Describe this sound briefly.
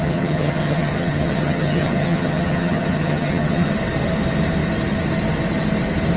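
Steady rumble of a fifth-generation Peak Tram funicular car running along its track, heard from inside the cabin, with a faint steady whine over it.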